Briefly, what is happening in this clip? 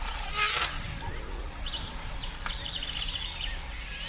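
Birds chirping in many short calls, several of them quick rising chirps, over a steady low background rumble.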